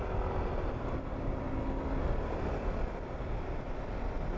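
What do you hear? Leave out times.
Riding noise from a Yamaha NMAX 155 scooter moving through city traffic at about 30 to 40 km/h: a loud, unsteady rush of wind over the microphone, with the scooter's single-cylinder engine and passing vehicles underneath.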